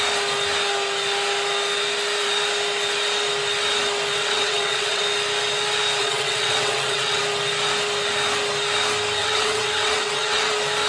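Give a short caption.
Electric hand mixer running steadily at one speed, its beaters whipping a thick cream frosting in a glass bowl.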